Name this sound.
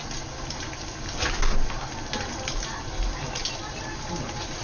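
frying eggs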